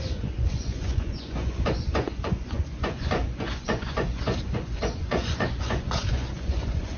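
Hands pressing and patting dry, gritty soil around seedlings in a plastic planting box, giving a run of soft, irregular crunches and taps several times a second.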